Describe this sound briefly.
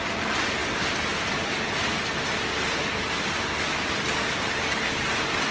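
A fully automatic horizontal hydraulic baler for waste cardboard running: steady machine noise with a constant hum from its hydraulic power unit.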